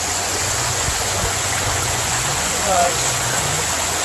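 Small spring-fed creek flowing over a shallow bed: a steady, even rush of water.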